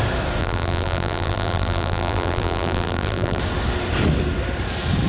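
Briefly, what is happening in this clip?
Semi-truck diesel engine idling with a steady low rumble.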